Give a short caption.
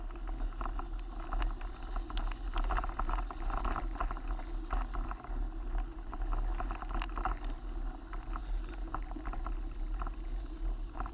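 Mountain bike riding over a dirt trail: steady wind rumble on the microphone and tyre noise.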